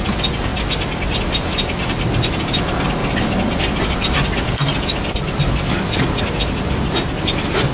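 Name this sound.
sculpting tools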